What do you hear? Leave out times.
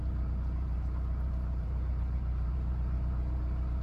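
Widebeam canal boat's diesel engine running steadily under way, a low even hum.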